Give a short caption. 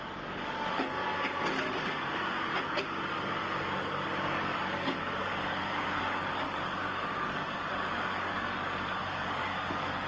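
Kubota L3901 tractor's three-cylinder diesel engine running steadily while it drags a box blade over loose dirt.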